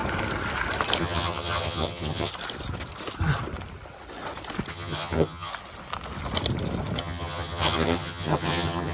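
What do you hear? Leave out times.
Electric mountain bike riding down a dirt trail: tyre and trail noise with frequent knocks and rattles from the bike over bumps and roots.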